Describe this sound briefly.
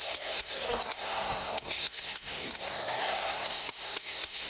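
Long-handled PowerScraper blade being jabbed into hardened concrete on a concrete floor, chipping it off.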